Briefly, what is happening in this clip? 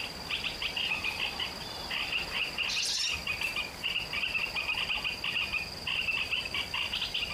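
Tropical insect chorus: a steady high-pitched whine over a dense, rapid chirping.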